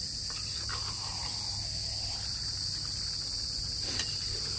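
Steady, high-pitched chorus of insects, with a few light scrapes of a metal spatula against the clay kadhai as the chicken masala is stirred.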